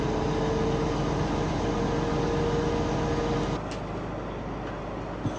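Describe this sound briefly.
A fishing launch's inboard engine running, a steady rumble with a whine that rises slightly in pitch.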